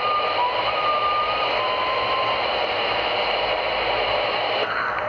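CB radio receiver on channel 22 giving out loud, steady static hiss between transmissions, with a few faint whistling tones that shift slightly in pitch during the first half.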